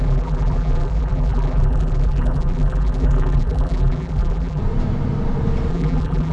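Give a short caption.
City transit bus in motion, heard from inside the cabin: a steady low engine and road rumble.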